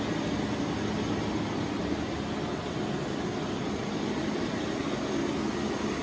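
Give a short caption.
Industrial water chiller running under test: a steady, loud machine drone with a low hum from its refrigeration compressors and fans.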